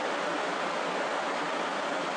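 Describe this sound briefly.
Steady rushing noise on a Shinkansen platform as an N700 series Shinkansen pulls out on the far track.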